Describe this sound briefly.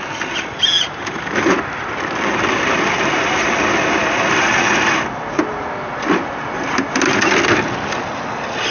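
Radio-controlled rock crawlers (a Traxxas TRX-4 and an Axial SCX10 II) crawling over loose rocks.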